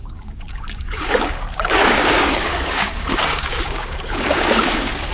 as water is almost everything we are, dynamics of solid and fluid is there somewhere in between all the time
Novigrad, Croatia, 18 July 2015